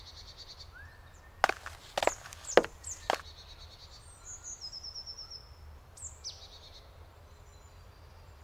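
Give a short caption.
Small birds chirping and calling, with short high notes and falling whistles scattered throughout.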